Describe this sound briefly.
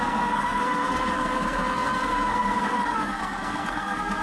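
Kenmore 1050 sewing machine stitching a straight seam through stretchy power mesh.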